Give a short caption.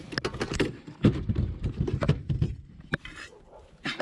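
Small clicks, ticks and rattles of hands handling fishing line and a hard-bodied lure with its hooks.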